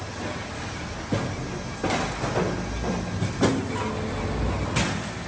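Log debarking machines running with a steady mechanical din, broken by four sharp knocks of logs against the steel chutes and rollers, the loudest about three and a half seconds in.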